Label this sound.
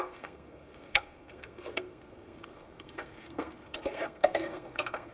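torque wrench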